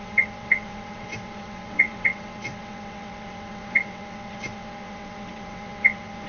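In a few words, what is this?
clicks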